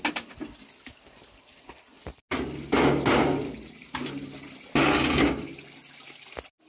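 Water splashing in two loud bursts, about two and four and a half seconds in, each fading away, with a few light knocks before them.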